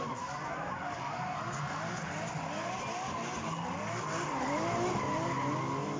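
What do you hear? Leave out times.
Two drift cars in a tandem run, their engines revving up and down hard while the tyres squeal and skid continuously, loud throughout.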